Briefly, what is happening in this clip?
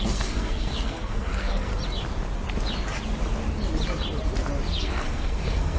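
Small birds chirping again and again in short high notes over a steady low rumble of street ambience.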